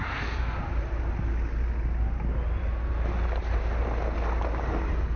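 Off-road 4x4 engines working hard under load as a pickup and then an SUV climb a muddy, snowy slope, with wheels spinning in the mud, over a heavy steady low rumble. A brief steady tone sounds in the first half-second.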